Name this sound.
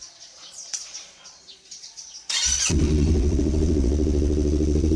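motorcycle engine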